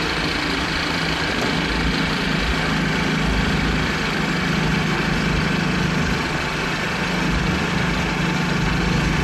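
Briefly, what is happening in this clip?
Motorcycle engine running steadily while riding.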